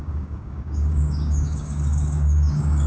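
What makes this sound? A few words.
songbird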